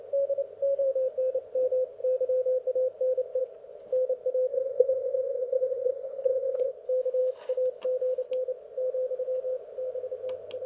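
Elecraft K1 QRP transceiver receiving a Morse code (CW) signal: a clear tone around 500 Hz keyed on and off in dots and dashes over low background noise. The tone slides in pitch at the start and again near the end as the tuning knob moves across the signal, and a few brief clicks come partway through.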